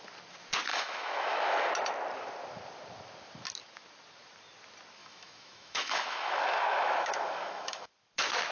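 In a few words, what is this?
shotgun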